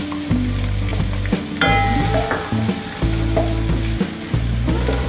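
Chopped onion sizzling in hot cooking oil in a pan, stirred now and then with a spoon.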